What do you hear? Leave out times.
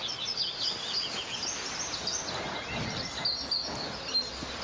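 Forest birdsong.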